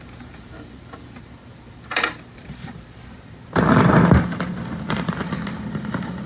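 Turntable cue lever flicked with a short click about two seconds in; about four seconds in the stylus touches down on the LP with a sharp click through the speakers, then the lead-in groove plays as fine crackle and hiss over a low hum.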